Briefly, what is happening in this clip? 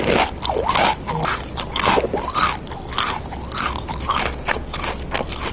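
Close-miked bite into a Pringles potato crisp.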